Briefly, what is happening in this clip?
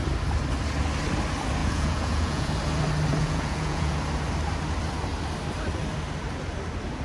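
City road traffic on wet asphalt: a steady hiss of tyres on the wet road.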